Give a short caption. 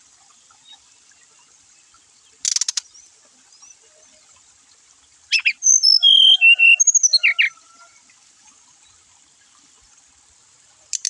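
Brown-chested jungle flycatcher singing.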